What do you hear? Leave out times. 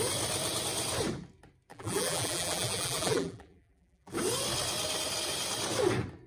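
Electric drive motors of an eClimax class A locomotive truck spinning the wheels in six short runs.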